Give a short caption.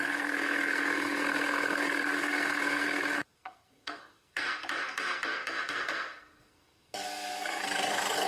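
Small milling machine cutting an aluminium block: a steady cutting whine with a few held tones.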